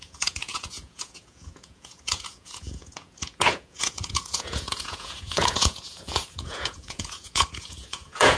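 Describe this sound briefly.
Irregular clicks, taps and scrapes of a clear plastic jar being handled against a wall.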